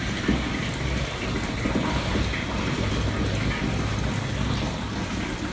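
Water running steadily into a rooftop water storage tank through its PVC pipe as the tank fills.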